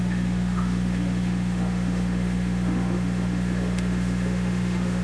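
Aquarium filter running: a steady low hum with water trickling and pouring.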